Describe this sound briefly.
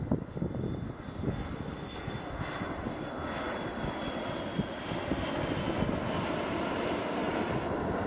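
McDonnell Douglas MD-80-series airliner on landing approach, its rear-mounted Pratt & Whitney JT8D turbofans passing low overhead.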